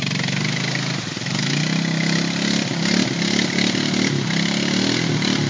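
Honda Rancher 420 ATV's single-cylinder engine running under load in a mud hole. It revs up about one and a half seconds in and then rises and falls, over the noise of churning mud and water.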